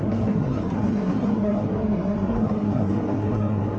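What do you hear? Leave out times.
MAZ-203T70 trolleybus in motion, heard from inside the passenger cabin: a steady electrical hum with several fixed tones over continuous road and tyre noise.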